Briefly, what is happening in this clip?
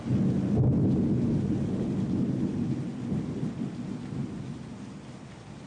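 Steady hiss of rain, with several muted rolls of distant thunder.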